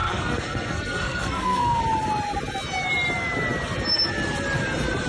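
A siren wailing, its pitch rising early and then falling slowly, over a steady low rush of outdoor noise.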